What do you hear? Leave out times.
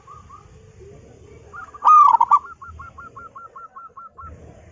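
Local zebra dove (perkutut) cooing loudly.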